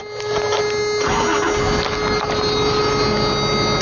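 Key-in-ignition reminder buzzer sounding one steady tone. About a second in, the 1991 Toyota pickup's 3.0-litre V6 starts and settles into a low idle under the buzzer.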